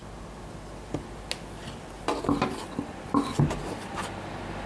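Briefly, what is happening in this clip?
Plastic cling film crinkling and rustling as folded pie dough is wrapped in it for chilling.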